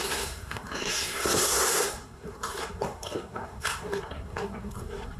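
A person chewing a bite of a McDonald's apple pie, its fried crust crunching close up. The loudest crunching comes about a second and a half to one and a half seconds in, followed by quieter chewing with small clicks.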